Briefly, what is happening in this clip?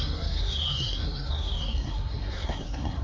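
Agitator drive of a stainless steel mixing vessel running under inverter speed control: a steady low motor hum.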